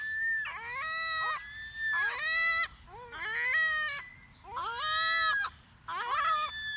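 Ring-billed gulls calling: a run of about seven high, wailing calls, roughly one a second, each rising at the start and then held.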